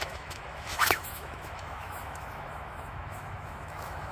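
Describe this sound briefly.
Low steady outdoor rumble.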